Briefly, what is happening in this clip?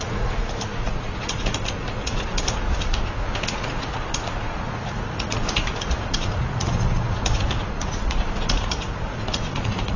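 Typing on a computer keyboard: irregular runs of quick key clicks over a low steady hum.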